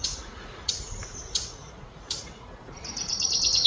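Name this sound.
bird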